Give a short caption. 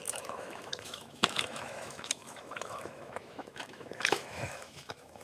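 Two people biting and chewing crispy fried chicken: irregular crunches and crackles of the fried breading, with wet chewing between them.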